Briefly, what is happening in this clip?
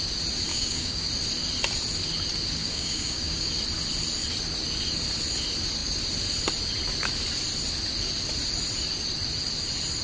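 Insects shrilling steadily: a constant high buzz with a fainter, evenly repeating chirp pulsing over it, above a low background rumble.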